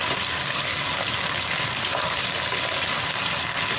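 Boneless chicken leg sizzling steadily as it pan-fries in bubbling teriyaki sauce, with a single sharp click about two seconds in.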